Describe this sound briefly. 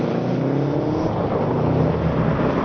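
Rally car engines at full throttle, revving up and down through gear changes, with some tyre squeal.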